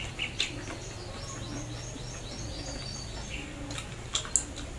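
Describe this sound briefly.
Small birds chirping.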